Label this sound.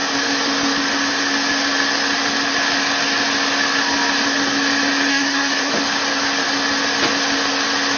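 machine motor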